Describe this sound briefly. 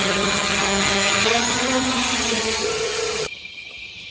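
Small camera drone's motors spinning up with a wavering whine over a hiss, a noise the owner calls new, the sign that the drone is not doing well.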